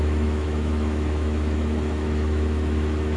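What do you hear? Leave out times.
Boat motor running at a steady cruising speed.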